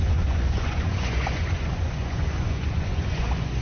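Wind buffeting the microphone, a steady fluttering low rumble, on an open seashore.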